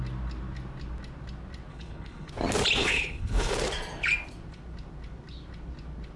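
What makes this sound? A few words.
budgie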